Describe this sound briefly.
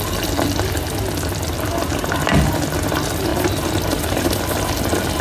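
Spatula stirring chicken curry in a nonstick pan: about five light knocks and taps against the pan.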